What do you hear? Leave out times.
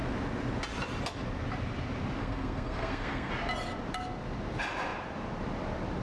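A metal spoon clinking against steel pans several times, with short ringing strikes, over a steady low rumble of commercial kitchen machinery.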